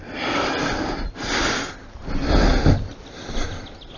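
A man breathing hard close to the microphone: three long breathy hisses in the first three seconds.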